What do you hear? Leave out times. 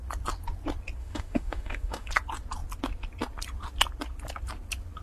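Close-up biting and chewing of a chocolate-and-nut coated ice cream bar, the crisp coating cracking and crunching in many quick, sharp crackles, over a steady low hum.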